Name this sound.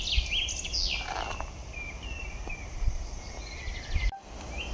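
birds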